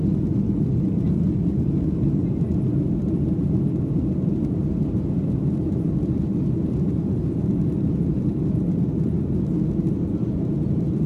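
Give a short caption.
Steady low cabin rumble of a Boeing 737-900 climbing after takeoff: its CFM56-7B engines and the airflow heard through the fuselage by the wing, unchanging throughout.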